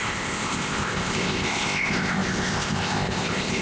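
Small garden stream running and trickling over rocks, a steady water sound.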